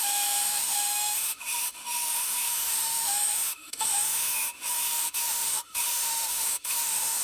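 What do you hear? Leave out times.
A bowl gouge cutting the inside of a cedar bowl spinning on a wood lathe: a continuous scraping cut, broken by short gaps where the tool comes off the wood.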